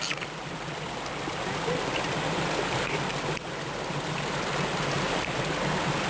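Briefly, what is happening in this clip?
Steady rushing, water-like noise with no clear pitch.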